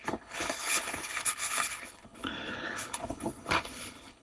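Pages and inserts of a memorabilia book being handled: soft paper rustling and sliding, with a single sharp click or tap near the end.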